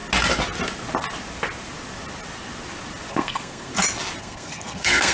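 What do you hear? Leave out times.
Thin aluminium recessed-light can housing being handled and fitted together.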